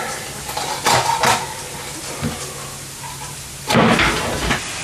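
Cleaver chopping raw chicken on a plastic chopping board: two lighter knocks about a second in, then one loud knock of the blade hitting the board near four seconds, followed by a few small taps.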